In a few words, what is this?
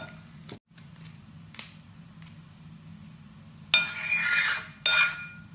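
potato masher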